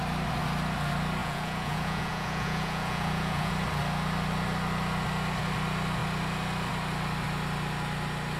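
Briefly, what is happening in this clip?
Generac GP15000E 15,000-watt portable generator's V-twin engine running at full governed speed with its idle control switched off and no load connected.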